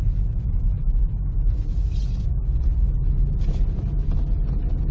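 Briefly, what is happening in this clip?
Car driving along a rutted, muddy dirt track, heard from inside the cabin: a steady low rumble of engine and tyres, with frequent knocks and rattles as the car jolts over the ruts.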